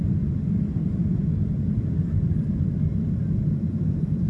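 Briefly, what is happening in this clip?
Boeing 737 airliner's jet engines at takeoff power, heard from inside the cabin over the wing: a loud, steady, deep noise through the takeoff roll and climb-out.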